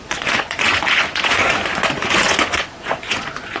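Foil-lined potato chip bag crinkling and rustling as a hand reaches into it for chips: a busy run of crackly rustles from a moment in until about three seconds in.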